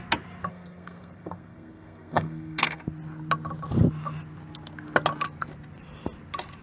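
Scattered light clicks, taps and rattles of small plastic and metal parts being handled, such as coil packs, their connectors and hand tools, with a faint steady low hum for a while in the middle.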